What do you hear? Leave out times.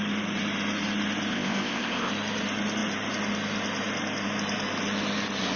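New Holland T6070 tractor's six-cylinder diesel engine running steadily while pulling a New Holland BB 890 Plus big square baler.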